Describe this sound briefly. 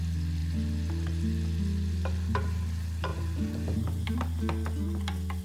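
Ground veal and onion sizzling in oil in a nonstick pot while a wooden spatula stirs through it.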